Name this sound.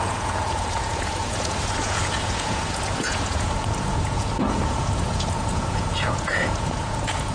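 cooking pot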